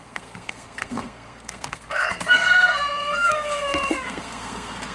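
A rooster crowing once, about two seconds in, a call of about two seconds in stepped parts that falls in pitch at the end. Around it, light taps of goat kids' hooves on the playhouse roof.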